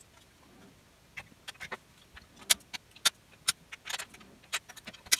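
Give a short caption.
Hands working small metal parts inside an opened AV receiver chassis: scattered clicks, taps and light metallic rattles as the rectifier's bolt and shakeproof washer are fitted through the back panel.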